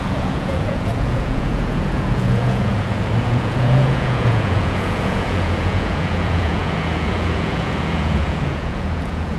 neoscenes: walk to Parliament Station